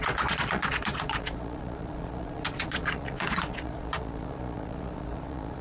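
Keys typed on a computer keyboard: a quick run of about a dozen keystrokes, a pause of about a second, then a shorter run, and one last key a moment later.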